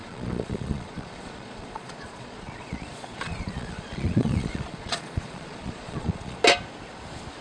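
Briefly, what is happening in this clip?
Aluminium Trangia cookware clinking as it is handled and set onto the stove.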